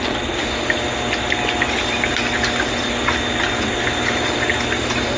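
Outdoor ambience with a steady high insect drone, like crickets, and scattered light ticks and clicks.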